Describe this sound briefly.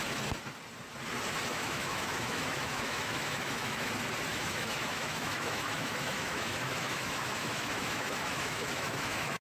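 Heavy hailstorm: dense hail pelting the ground, shrubs and trees in a steady roar of impacts.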